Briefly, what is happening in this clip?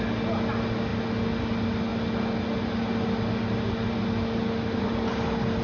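Large hydraulic injection moulding machine for HDPE pipe fittings running with a steady hum, two constant low tones over an even machine noise.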